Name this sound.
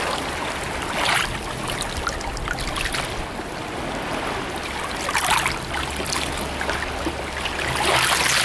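ocean waves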